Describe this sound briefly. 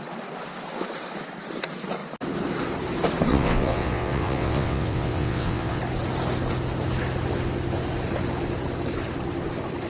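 Sea waves washing at the shore with wind on the microphone.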